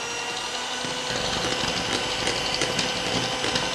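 Electric hand mixer running steadily with a level motor whine, its twin beaters spinning through cake batter of creamed butter, sugar, eggs and flour.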